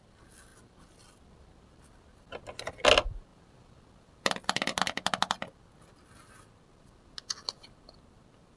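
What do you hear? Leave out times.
Hard plastic toy kitchenware being handled: a dumpling mold and play plates clicking and knocking together.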